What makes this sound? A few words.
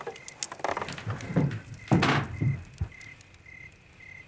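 cough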